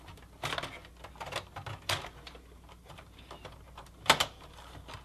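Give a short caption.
Irregular plastic and metal clicks and knocks as the optical drive and its cables are handled and fitted into a Dell OptiPlex 780 small-form-factor case.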